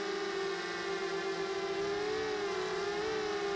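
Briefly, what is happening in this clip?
Y6 250 mm mini hexacopter's motors and propellers whining in flight. Several close tones drift apart and back together as the throttle changes.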